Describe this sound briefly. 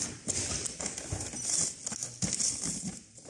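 A glossy printed wrapper sheet rustling and crinkling as it is smoothed and folded around a cardboard firework cake box, with irregular taps and knocks of hands pressing it down.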